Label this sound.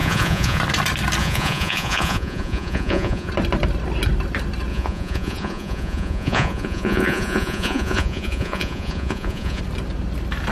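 frying egg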